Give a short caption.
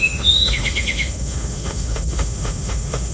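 Marmosets calling close to the microphone.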